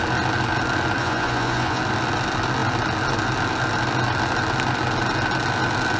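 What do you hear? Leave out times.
Steady buzzing hum with a constant high whine, from an ultrasonic probe setup driven by a function generator and vibrating metal rods.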